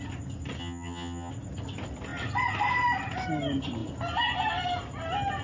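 A rooster crowing twice, the first crow about two and a half seconds in with a falling tail and the second just before the end, over steady low background noise.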